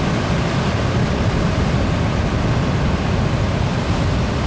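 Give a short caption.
Ocean surf breaking on a beach: a steady rush of waves.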